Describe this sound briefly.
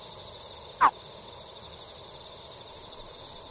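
Dusk outdoor ambience: a steady, high-pitched chorus of insects, with a few short, sharp high calls standing out.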